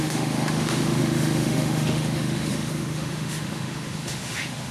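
A motor vehicle engine running nearby, its steady low hum swelling about a second in and then slowly fading, as of a vehicle passing by. A few light clicks and a short rising squeak near the end.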